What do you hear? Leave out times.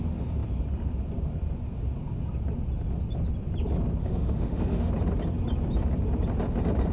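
Motor vehicle engine running on the move.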